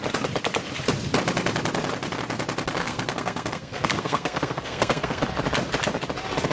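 Heavy automatic gunfire: rifles firing rapid shots one after another with hardly a break, loud.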